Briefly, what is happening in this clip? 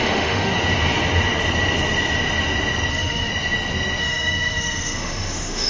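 A Toronto Rocket subway train moving through the station: a heavy low rumble under steady high-pitched wheel squeal.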